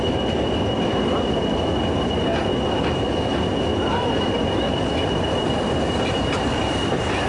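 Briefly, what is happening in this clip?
Steam locomotive 53809, a Somerset & Dorset 7F 2-8-0, running slowly along the platform and passing close by, loud and steady.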